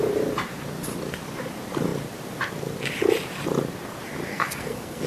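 Domestic cat purring faintly, close on a phone's microphone, the purr coming in pulses, with a few light crackles.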